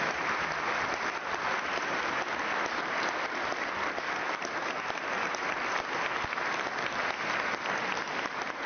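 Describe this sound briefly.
Audience applauding steadily, a dense, even clapping sustained without a break.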